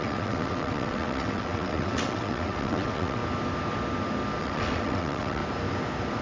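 Steady machine hum like a fan or air conditioner, with a thin high whine, and a couple of faint clicks about two and five seconds in.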